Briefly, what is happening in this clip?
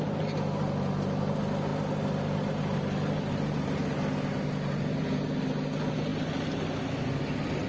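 JCB 3DX backhoe loader's diesel engine running steadily.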